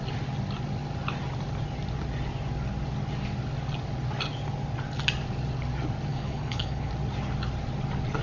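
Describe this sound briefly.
Someone biting into and chewing a soft bread roll topped with shredded cheese, with scattered small crackles and clicks, over a steady low background hum.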